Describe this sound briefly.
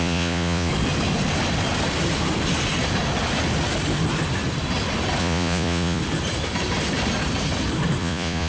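Freight cars of a mixed train (tank cars, covered hoppers, boxcars) rolling past close by: a steady, loud rumble of steel wheels on the rails with wheel clatter over the rail joints.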